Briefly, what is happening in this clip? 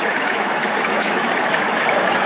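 Steady rush of flowing water, like a creek running past or over a concrete structure.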